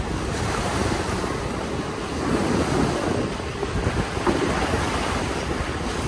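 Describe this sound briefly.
Wind gusting across the microphone over the rush of water, as heard on board a small passenger ferry.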